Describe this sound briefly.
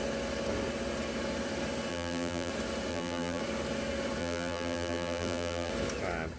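Taurus 3 diamond ring saw running steadily.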